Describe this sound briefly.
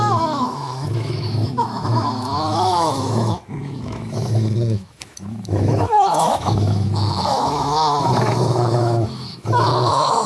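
Dogs growling almost without a break as they play tug-of-war with a rope toy, the growls rising and falling in pitch with a few short pauses. This is play growling during a tussle over the toy.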